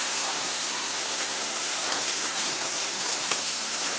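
Rain that has eased off, falling steadily on the ground and surroundings as an even hiss, with a few sharper drop ticks scattered through it.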